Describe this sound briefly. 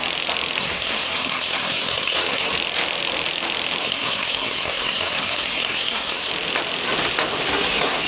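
Vegetable packing line running: the steady mechanical noise of conveyor belts and a roller inspection conveyor carrying bell peppers.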